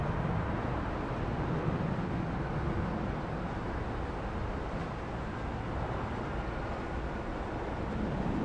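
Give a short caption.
Airbus A320-232's IAE V2500 turbofan jet engines: a loud, steady jet rumble as the airliner passes.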